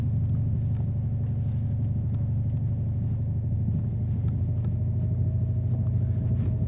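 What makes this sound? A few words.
car engine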